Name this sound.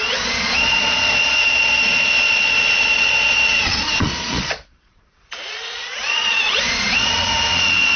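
power tool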